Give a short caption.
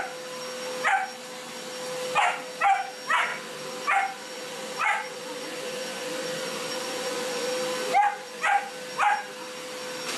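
Upright vacuum cleaner running with a steady motor whine while a German shepherd puppy barks at it, about a dozen short barks in bunches.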